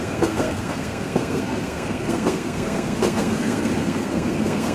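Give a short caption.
Passenger train running, heard from inside the carriage: a steady rumble of wheels on rails with irregular sharp clacks as the wheels pass over rail joints.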